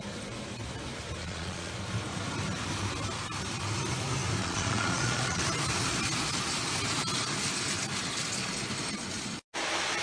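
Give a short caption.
1935 Lionel Red Comet tinplate locomotive and passenger cars running on three-rail track, its freshly cleaned and rebuilt motor driving the train steadily with the wheels rolling over the rails.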